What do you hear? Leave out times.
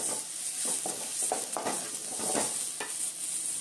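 Wooden spatula stirring and scraping onions, tomatoes, garlic and freshly added chilli powder around a metal kadai, in irregular strokes over a steady oil sizzle.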